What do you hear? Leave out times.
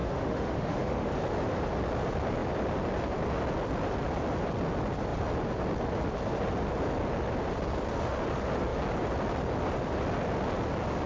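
Motorcycle riding along at steady speed: engine and wind rush over the camera blend into one loud, steady noise with no distinct engine note.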